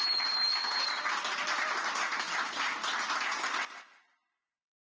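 Small audience applauding, with one high whistle over the first second. The applause cuts off suddenly about four seconds in.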